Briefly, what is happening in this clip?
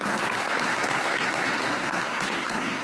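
Audience applauding, many hands clapping at once.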